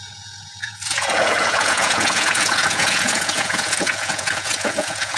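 An egg frying in hot oil: after two short taps near the start, a loud sizzling with constant crackle sets in about a second in and keeps going.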